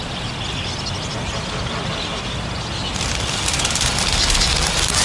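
Water splashing over a faint outdoor background, starting about three seconds in as a dense crackle and growing louder.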